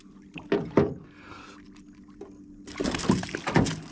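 Water splashing and sloshing beside a boat hull, louder from about three seconds in, with a couple of knocks on the boat about a second in. A low steady hum runs underneath.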